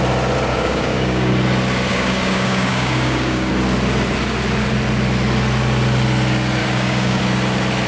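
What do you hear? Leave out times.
Cummins 4B3.9 four-cylinder diesel engine of a 35 kW generator set running steadily, having just started.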